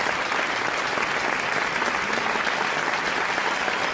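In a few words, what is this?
crowd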